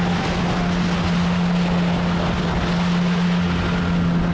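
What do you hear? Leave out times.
Speedboat's motor running steadily at speed, with one steady tone, over rushing water and spray along the hull.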